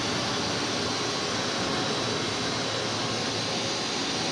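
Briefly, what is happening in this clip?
ABS/HIPS sheet extrusion line running: a steady, loud machine hum and hiss with a few thin steady whining tones.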